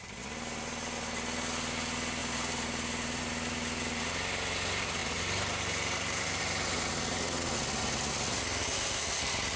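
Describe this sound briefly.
Snowmobile engine running and revving as the machine pulls away and drives over snow and ice towing a sled.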